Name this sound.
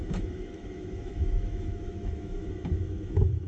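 power station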